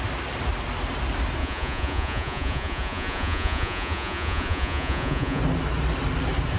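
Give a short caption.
Thunderstorm.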